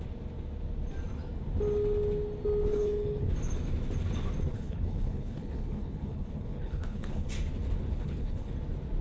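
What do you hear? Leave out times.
Cabin noise of a 2013 New Flyer XDE40 diesel-electric hybrid bus (Cummins ISB6.7 engine with BAE Systems HybriDrive) under way.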